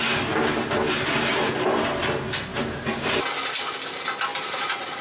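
A few sharp clicks and taps of metal and plastic as a push-button igniter is handled and seated in a gas grill's steel control panel, over a low hum that cuts off abruptly partway through.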